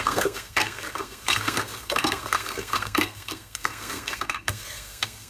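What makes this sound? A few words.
slime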